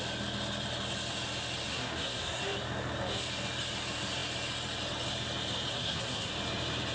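Fishing boat's diesel engine idling steadily, a constant low drone with no change in speed.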